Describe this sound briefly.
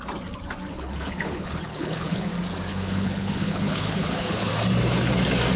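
Small open boat under way, pushed by a Crescent outboard converted to a submerged, direct-drive electric motor.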